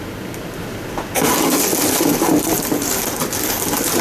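Plastic bubble wrap crinkling and rustling as a bowling ball is unwrapped and pulled from its packing box, starting about one and a half seconds in.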